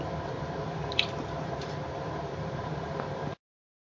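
Homemade rocket stove burning wood: a faint steady hiss with a couple of small crackles, the clearest about a second in. The sound cuts off abruptly to dead silence about three and a half seconds in.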